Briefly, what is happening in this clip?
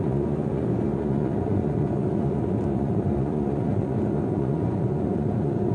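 Steady cabin drone of a Bombardier Q400 twin-turboprop airliner on approach with its landing gear down, heard from inside the passenger cabin: a constant, loud hum with a few steady engine and propeller tones.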